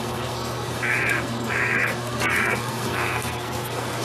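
A four-day-old pit bull puppy crying four times in quick succession, short, rasping squeals about two-thirds of a second apart.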